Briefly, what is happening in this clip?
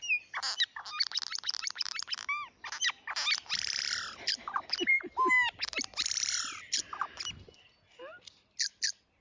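Male Australasian figbird singing very loud, close to the microphone: a fast, varied run of down-slurred whistles, rapid chattering notes and two longer harsh, rasping calls, broken by short pauses.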